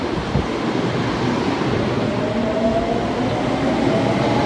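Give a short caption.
Seibu 20000 series electric commuter train accelerating away from a station platform. Its IGBT VVVF inverter and traction motors give a whine of several tones climbing steadily in pitch over the rumble of the wheels.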